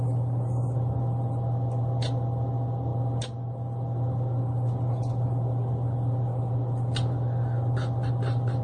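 Steady electric motor hum with a low drone and a couple of steady tones. A few sharp clicks sound through it, with a quick run of about five clicks near the end.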